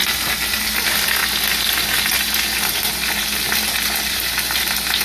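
Mashed potatoes sizzling between the hot plates of a closed Oster waffle iron: a steady sizzle with scattered small crackles.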